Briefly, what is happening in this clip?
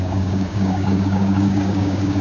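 Sherp all-terrain vehicle's Kubota diesel engine running steadily as the vehicle crawls through deep mud.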